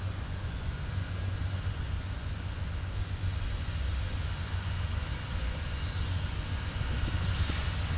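Distant freight train approaching: the low, steady rumble of its lead GE C40-9W diesel-electric locomotives, growing slightly louder near the end.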